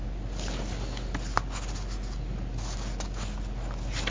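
Thin pages of a Bible being turned by hand: faint paper rustles and a few soft flicks scattered through, over a low steady room hum.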